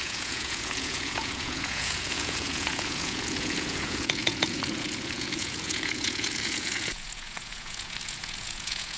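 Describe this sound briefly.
Bacon, onion and potato frying in a cast iron Dutch oven over a campfire: a steady sizzle with small pops and crackles.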